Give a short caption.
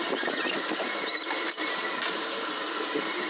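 Toy broom and plastic dustpan scraping and tapping on a carpet, with scattered light clicks and a few short high squeaks.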